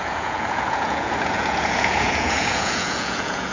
Sound effects > Vehicles
car sunny 01
car, engine, vehicle